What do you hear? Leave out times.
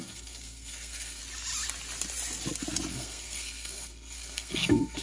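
Bubble wrap around an intercooler pipe crinkling and rustling as the pipe is worked up into place among the engine-bay lines, with scattered sharp clicks and a few light knocks.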